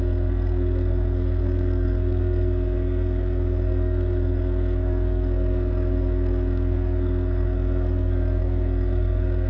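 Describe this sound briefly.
Yamaha two-stroke outboard motor on an inflatable boat running steadily at speed.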